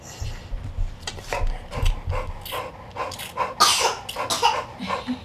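Cane Corso in labor panting heavily and rhythmically, about three breaths a second, with one louder huff about four seconds in. A few low bumps sound in the first couple of seconds.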